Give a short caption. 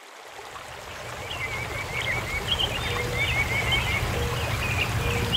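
Creek ambience fading in from silence: a steady rush of flowing water over a low hum.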